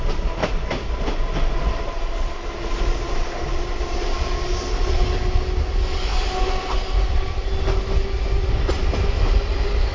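An electric multiple-unit (EMU) local train running at speed: a constant rumble with a steady whine, and occasional clacks as the wheels pass over rail joints.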